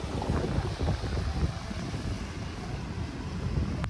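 Hurricane-force gusty wind buffeting the microphone in uneven rumbling swells, with a single sharp click near the end.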